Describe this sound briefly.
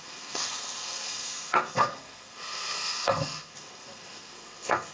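Solid-metal fireside trivet being handled and tipped over, its legs and frame knocking on a hard floor.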